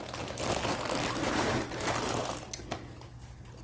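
A plastic bag crinkling and rustling as it is handled and rummaged through. The crinkling comes in bursts with sharp crackles, loudest about halfway through, then dies down to faint handling in the last second.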